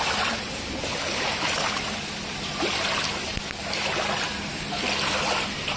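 Floodwater sloshing around a person's legs as they wade through it, swelling about once a second with the steps. A single sharp click about halfway through.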